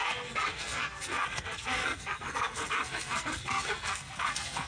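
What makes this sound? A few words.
dog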